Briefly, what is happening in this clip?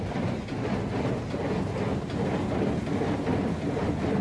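New Holland 377 small square baler running empty off the tractor's PTO with a steady, rhythmic mechanical clatter, the tractor engine running under it. It is being run up after a service to check that it works.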